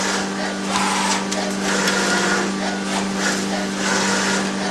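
A steady machine hum under repeated rushing, rubbing noise as a copper-clad circuit board panel is slid by hand across the roller conveyor into the CNC scoring machine's centering station.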